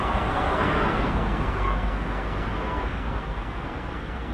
normal life frontier (A.Mainenti)